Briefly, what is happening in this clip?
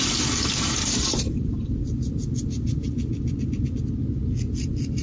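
Wolfman WR2 safety razor drawn in short, repeated scraping strokes through lathered stubble on the neck and face.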